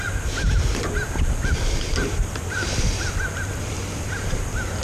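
A bird calling in a quick series of short, clipped notes, about three a second, stopping near the end, over a low wind rumble on the microphone.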